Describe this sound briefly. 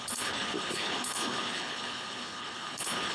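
Computer mouse clicking, several scattered clicks, some in quick pairs, over a faint steady hiss.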